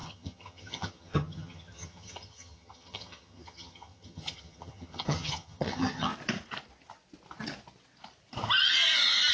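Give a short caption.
A horse whinnying.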